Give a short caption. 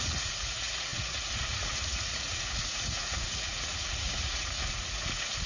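Plaza fountain jets spraying and water splashing down onto the tiled basin.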